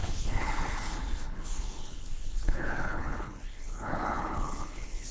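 Soft, breathy exhales close to a microphone: three hissy breaths of about a second each, with short gaps between them.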